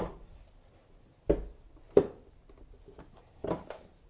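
Jeep Gladiator hood being unlatched and opened: a few separate clunks and clicks, with a low thump under halfway and the sharpest click just after it.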